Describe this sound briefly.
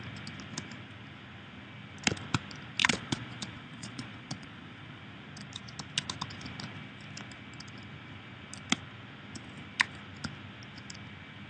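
Typing on a computer keyboard: quiet key clicks in irregular runs with short pauses, over a faint steady hiss.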